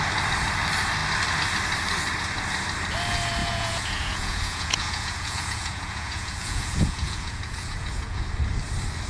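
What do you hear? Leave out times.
Tractor engine running steadily under load while pulling a Feraboli Trotter Omnia baler-wrapper combination, its baling and wrapping machinery working.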